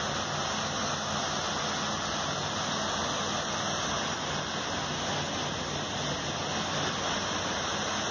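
Steady rush of water cascading down the walls of a World Trade Center memorial reflecting pool into the basin, a loud even roar with no breaks.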